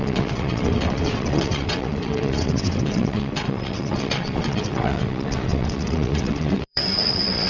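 Rolling rumble and clatter of a railroad passenger car's wheels on the track, with frequent sharp clicks. It cuts out for an instant near the end, then a steady high-pitched wheel squeal comes in.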